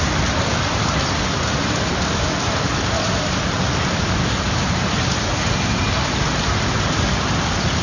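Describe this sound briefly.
Steady rain falling across rooftops, an even hiss with a low rumble underneath.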